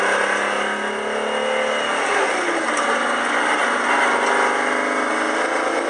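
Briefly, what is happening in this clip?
Detroit Diesel 12V71 two-stroke V12 diesel in a truck pulling on the road, heard from inside the cab.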